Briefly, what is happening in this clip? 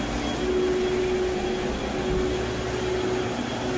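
Compact walk-behind floor scrubber-dryer running over a hardwood floor.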